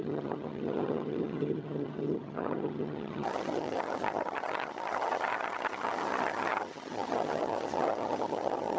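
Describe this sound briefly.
Wind buffeting the microphone over breaking surf, a loud, steady rushing noise that changes sharply a few times.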